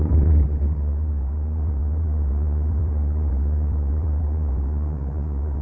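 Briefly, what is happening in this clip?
Steady low rumble of road and engine noise heard inside a moving car.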